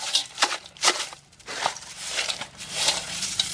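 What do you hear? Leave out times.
Crushed ice being poured over cleaned blue crab pieces in a large aluminium basin.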